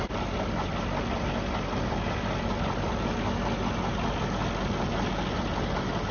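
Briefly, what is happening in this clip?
An engine idling steadily.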